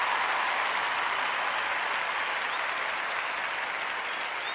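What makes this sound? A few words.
applause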